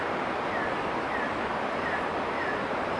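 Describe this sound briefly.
Night-time tropical forest ambience.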